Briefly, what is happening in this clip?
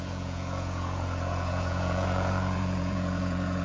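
2010 Ferrari California's 4.3-litre V8 idling steadily just after a cold start, heard at the quad exhaust tips.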